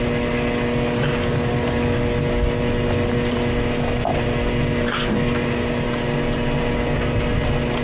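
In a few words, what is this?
mains hum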